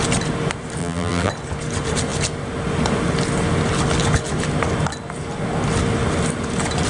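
A metal fork stirring thick zucchini batter in a stainless steel bowl, with repeated light clinks and scrapes of metal on metal, over a steady background hum.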